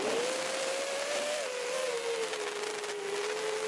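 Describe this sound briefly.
FPV quadcopter's brushless motors whining.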